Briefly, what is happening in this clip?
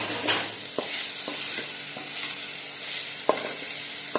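Chopped onions, tomatoes, green chillies and curry leaves sizzling in oil in an iron kadai as they sauté, with a spatula stirring and scraping and tapping sharply against the pan many times.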